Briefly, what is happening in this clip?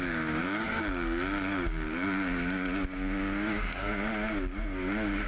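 Motocross bike engine revving up and down over and over as it is ridden hard around a dirt track, heard from an onboard camera on the bike.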